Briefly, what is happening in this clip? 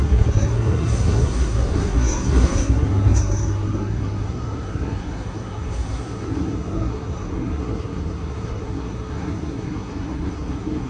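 Cabin sound of a New Flyer Xcelsior XDE60 articulated diesel-electric hybrid bus with a Cummins ISL9 diesel and Allison H 50 EP hybrid drive: a steady low engine and driveline hum that swells and eases a little.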